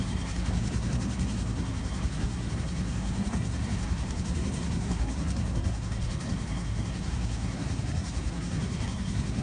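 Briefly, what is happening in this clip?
Bell UH-1 Huey helicopter in flight, heard from inside the cabin: the two-blade main rotor's steady, rapid beat over the even drone of the turbine engine.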